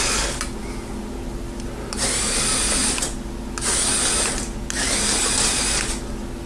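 The electric drive motors of a Mould King QJ brick-built toy steam locomotive whir in short runs of about a second. They cut in and out about five times with brief pauses between.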